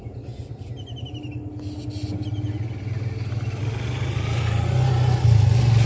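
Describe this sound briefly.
Road vehicles passing close by.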